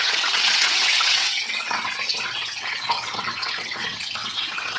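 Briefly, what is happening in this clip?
A spoon stirring and scraping in a steel bowl of spiced yogurt marinade. After a brief break, chicken leg pieces sizzle steadily in bubbling hot oil in a frying pan; this is the loudest part.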